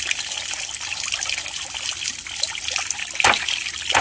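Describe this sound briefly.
Water trickling and pouring steadily, with scattered sharp knocks.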